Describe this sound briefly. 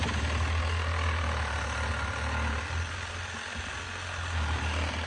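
Reciprocating saw with a DeWalt blade running steadily as it cuts through the metal top of a microwave oven magnetron clamped in a vise.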